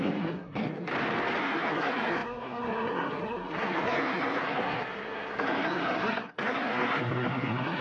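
Air-combat soundtrack of fighter aircraft machine-gun fire over running aircraft engines, loud and dense. It breaks off sharply twice, about half a second in and again about six seconds in.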